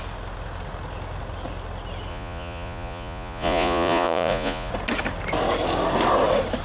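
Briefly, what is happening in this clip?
Skateboard wheels rolling through a concrete bowl, with sharp clacks of the board hitting concrete and coping.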